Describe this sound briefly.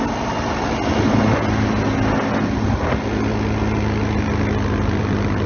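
1979 Ford F-150's 351M V8 running as the lifted truck drives past, the engine pitch rising and falling with the throttle.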